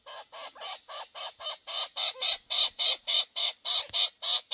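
Young Australian king parrot begging for food: a rapid, unbroken run of short calls, about six a second, getting louder about one and a half seconds in.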